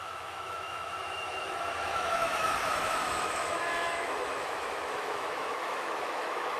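A WDG4 diesel locomotive hauling an express sounds its horn as it passes at speed, and the horn's pitch drops as the locomotive goes by. The horn stops about four seconds in, leaving the rush and clatter of the coaches running past in heavy rain.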